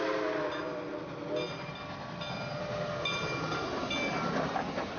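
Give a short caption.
Reading & Northern 425, a 4-6-2 Pacific steam locomotive, sounding its multi-note chime whistle for a grade crossing.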